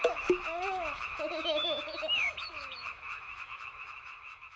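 A chorus of frogs croaking in a steady, rapid pulse that fades away to nothing near the end. It opens with a short, loud sung shout of '아꼼!'.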